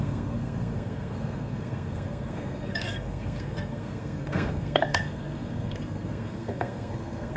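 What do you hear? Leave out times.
Wet pieces of catfish being handled in a plastic tub and dipped into batter in a glass bowl.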